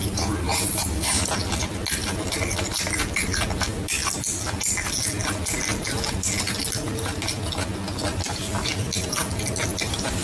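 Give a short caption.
Mouth sounds of eating cooked shellfish from the shell: irregular wet clicks and smacks as the meat is sucked out and chewed.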